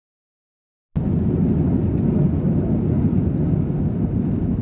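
About a second of dead silence, then a loud, steady rumble inside a jet airliner's cabin as it rolls down the runway after touchdown: the noise of the engines and the wheels on the tarmac.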